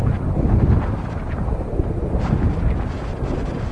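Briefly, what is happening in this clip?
Wind from a paraglider's flight buffeting a hand-held camera's microphone: a loud, low, uneven rush that swells and dips throughout.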